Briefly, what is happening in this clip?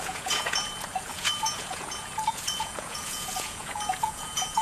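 Bells hung on water buffaloes clanking irregularly as the animals wade off.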